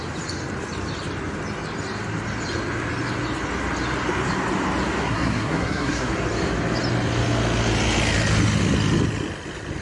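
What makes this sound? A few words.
motor vehicle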